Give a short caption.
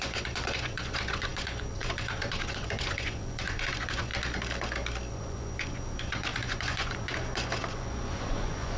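Typing on a computer keyboard: irregular runs of keystrokes with a few short pauses, over a low steady hum.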